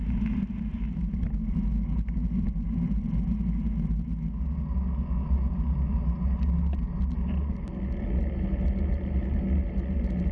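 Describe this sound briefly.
Wind buffeting the microphone of a handlebar-mounted action camera on a moving road bike, a steady low rumble mixed with the tyres' road noise.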